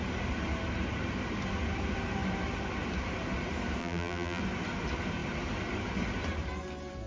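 AEG tumble dryer test-running with its casing open, its motor turning the drum through a newly fitted drive belt. The machine noise starts suddenly, runs steadily and dies down near the end.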